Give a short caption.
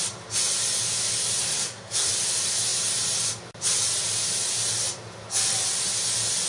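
Air-powered spray gun with a siphon cup spraying glaze onto a pot.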